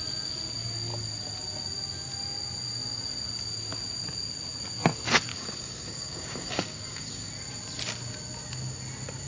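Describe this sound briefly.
A bamboo stick stirring soapy, foaming liquid in a plastic bucket.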